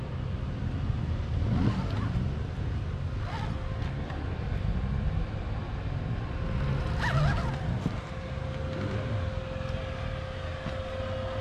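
Enduro dirt bike engines running and revving, with an engine's pitch rising and falling several times near the end.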